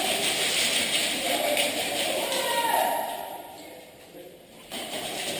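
Indistinct voices calling out in a large, echoing hall, dropping away for a second or two past the middle before picking up again.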